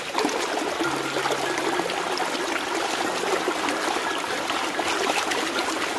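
Shallow stream water rushing and splashing over a rock as hands scrub the rock with a bunch of leaves. The splashing gets louder about half a second in.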